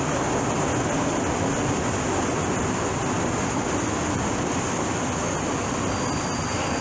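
Freight train of ČD Cargo hopper wagons rolling past at speed, a steady rumble of wheels on rail that eases slightly as the last wagons go by. A thin high whine joins about five and a half seconds in.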